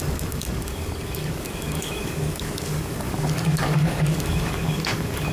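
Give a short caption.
Charcoal fire burning.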